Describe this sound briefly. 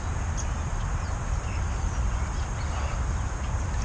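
Shallow lake water lapping and trickling around the legs of a wading angler, over a steady low rumble, with a few faint ticks.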